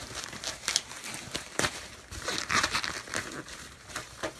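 Plastic packaging crinkling and rustling as it is handled, with scattered clicks and taps. The rustling is densest and loudest about two and a half to three seconds in.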